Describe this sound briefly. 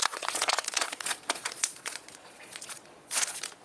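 Clear plastic wrapping crinkling and crackling as it is opened and the paper documentation slid out.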